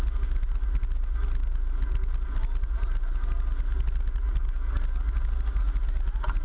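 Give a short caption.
Sportfishing boat's engines running with a steady low rumble.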